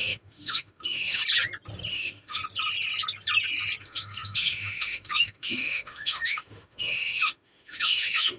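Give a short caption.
A flock of budgerigars chattering: many short, high chirps and squawks overlapping in quick succession.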